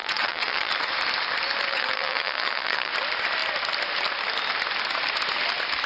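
A crowd of seated students applauding, steady clapping that runs on without a break.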